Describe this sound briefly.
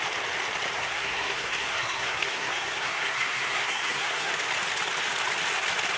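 Water running steadily in a stone-lined irrigation ditch (acequia), spilling down a small drop in the channel.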